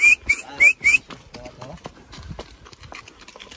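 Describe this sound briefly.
A horse's hooves stepping on a dirt track, with faint scattered clicks.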